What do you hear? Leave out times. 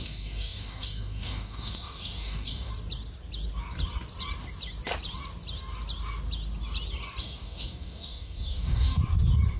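Small birds chirping in quick, high, falling notes throughout, over a faint low rumble.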